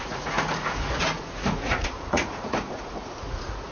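A handful of light, separate knocks and scrapes as a sheet of corrugated galvanized tin is handled and moved.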